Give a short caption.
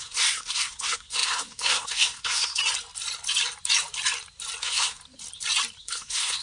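Cow being milked by hand.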